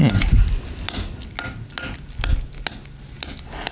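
A metal fork clinking and scraping against a glass mixing bowl as mashed avocado is stirred, in irregular sharp clinks.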